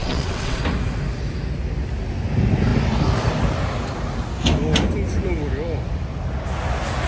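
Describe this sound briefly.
Road traffic on a bridge.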